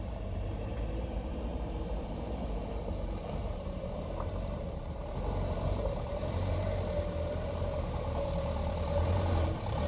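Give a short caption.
Mitsubishi Fuso Canter truck's diesel engine pulling up a steep, rough dirt climb.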